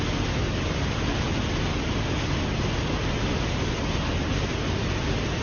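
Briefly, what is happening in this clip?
Water rushing steadily over a low concrete canal dam spillway, a constant even roar of falling white water.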